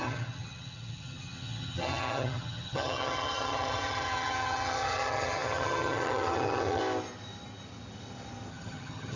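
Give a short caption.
Diesel freight locomotive horn blowing several blasts at a grade crossing over the engines' low drone.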